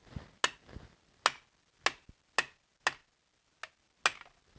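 Hammer striking a pry bar wedged against a 2004 BMW X3's CV axle, about seven sharp blows roughly half a second apart. The blows drive the axle's inner end out, compressing the circlip that holds it in place.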